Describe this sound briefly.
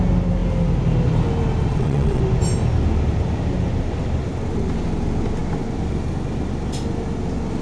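Volvo B5TL double-decker bus heard from inside the saloon while under way.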